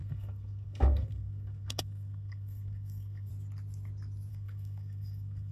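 Cats pawing and biting at a foam floor mat: a soft thump about a second in, a couple of light ticks, and a quick cluster of clicks near the end, over a steady low hum.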